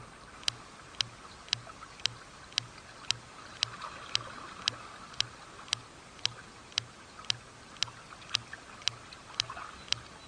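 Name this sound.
clicking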